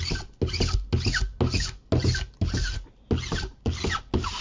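Rhythmic rasping rubbing strokes, about two a second, each a short scrape.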